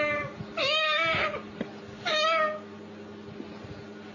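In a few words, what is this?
meow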